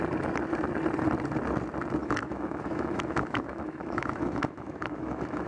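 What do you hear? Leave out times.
Road bike riding in a group, heard through a camera mounted on its handlebar: a steady hum of tyre and road vibration with frequent clicks and rattles.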